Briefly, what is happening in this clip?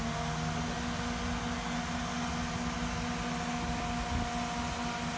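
Truck-mounted crane's engine running steadily under load with a humming whine.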